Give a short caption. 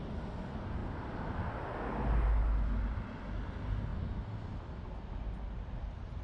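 City street traffic: cars passing one after another, their tyre and engine noise swelling and fading over a steady low rumble.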